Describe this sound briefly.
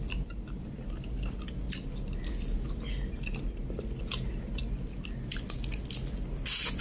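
Shells of cooked shrimp crackling and clicking as they are peeled by hand close to the microphone, mixed with chewing. Two loud sharp cracks in quick succession come late on.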